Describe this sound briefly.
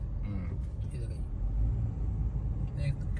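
Steady low rumble of a car heard from inside the cabin while driving, with people talking over it.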